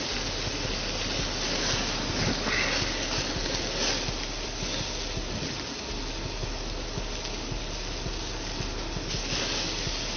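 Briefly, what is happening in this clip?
Chicken thighs sizzling over hot charcoal on a Weber kettle grill, a steady hiss, with fat dripping onto the coals and flaring up as the skin is singed and charred.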